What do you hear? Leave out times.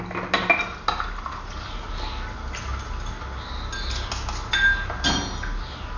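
Household cleaning clatter.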